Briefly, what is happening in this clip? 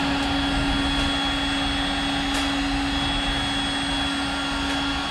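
A steady rushing roar with a low hum running under it, like a blower or burner running.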